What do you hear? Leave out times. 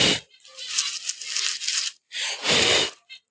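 Short puffs of breath blowing the empty husks off a plastic bird-seed dish, hitting the microphone as gusts, between softer rustling of seed in the dish.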